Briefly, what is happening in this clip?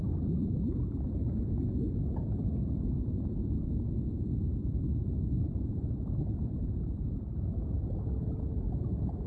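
Deep underwater ambience: a steady low rumble with soft bubbling and gurgling over it.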